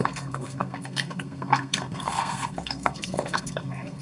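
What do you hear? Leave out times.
Close-miked hand-eating sounds: fingers squishing rice into egg curry on a steel plate, and wet chewing, with many irregular small clicks and smacks. A faint steady low hum runs underneath.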